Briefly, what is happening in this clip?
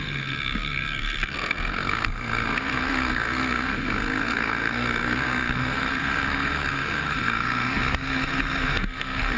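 Motocross bike's engine under hard riding, heard from a camera mounted on the bike: the revs climb and drop again and again as the rider accelerates and shifts, over a constant rush of noise.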